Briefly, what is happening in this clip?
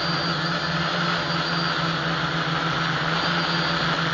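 An FPV model aircraft's motor and propeller running steadily, heard from the onboard camera with airflow noise.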